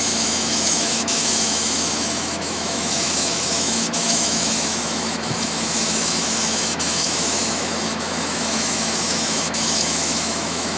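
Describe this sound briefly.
Spray foam gun hissing steadily as it sprays polyurethane roofing foam.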